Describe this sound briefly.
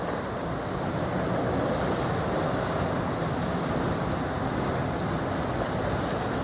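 Steady wash of sea water with wind noise on the microphone, and a faint low hum underneath.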